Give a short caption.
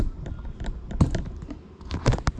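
The grounded Cinelog 35 FPV drone being handled, heard on its onboard camera: irregular clicks and taps over a dull rumble.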